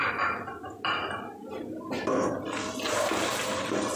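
A spatula stirring chopped tomatoes frying in hot oil in a nonstick pot: three sharp knocks and scrapes against the pot about a second apart, then a longer sizzle near the end.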